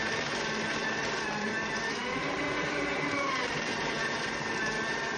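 Small electric paper shredder running steadily, its motor whirring as sheets of photo paper are fed in and cut, with a whine that wavers in pitch.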